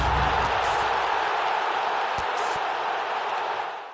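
Broadcast logo sting: a deep boom that fades out under a noisy whooshing wash, with a few faint ticks, dying away near the end.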